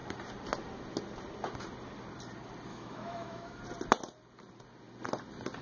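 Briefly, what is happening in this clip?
Scattered light clicks and taps of a pencil being batted by a kitten's paws and knocked against a wooden table and a fabric laptop bag.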